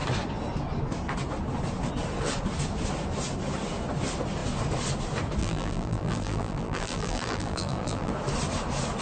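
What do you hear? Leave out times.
Shirt fabric rustling with scattered light clicks and knocks as a shirt on a wooden hanger is buttoned and its sleeves pulled out and shaken.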